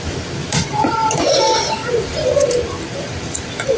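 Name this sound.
plastic container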